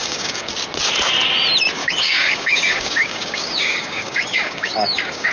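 Hanuman langurs giving short, shrill screeches that rise and fall in pitch, a dozen or so in quick runs from about one and a half seconds in, as the troop is harried by an aggressive new male. A single click sounds about half a second in.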